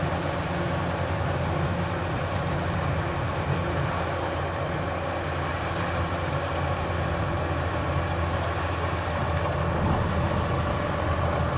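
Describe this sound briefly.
Kubota DC-105X combine harvester running steadily while harvesting rice: a continuous engine hum with the rushing of its threshing and straw discharge.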